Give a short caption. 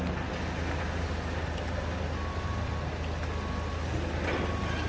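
Steady low drone of diesel engines from a Volvo EC220E excavator working and a Scania R580 truck standing by, with a few knocks and thuds as clay is dumped into the steel tipper trailer and the bucket digs the next load.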